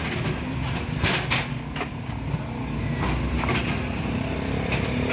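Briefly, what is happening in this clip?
Mini excavator's engine running steadily while it digs and loads a dump truck, with frequent sharp knocks and clanks of the work throughout.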